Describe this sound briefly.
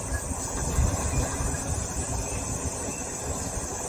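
Steady road noise of a car driving along a paved highway: a low tyre-and-engine rumble with no sudden events.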